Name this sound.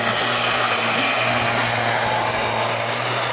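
lure machine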